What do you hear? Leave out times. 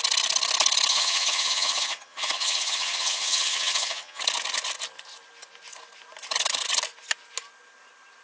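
Rotary tool sanding drum whining at a high, wavering pitch as a small wood piece is pressed against it.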